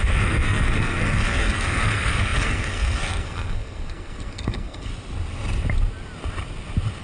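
Wind buffeting the camera microphone while skis slide over snow with a steady hiss under a speedflying wing. The hiss stops about three and a half seconds in as the skier halts, leaving the wind rumble and a few faint clicks.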